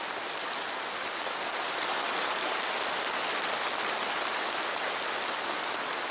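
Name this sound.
crowd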